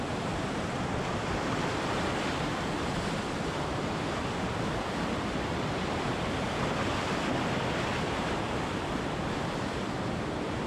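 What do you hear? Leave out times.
Whitewater rapids, a steady loud rush of churning river water around a raft running through them.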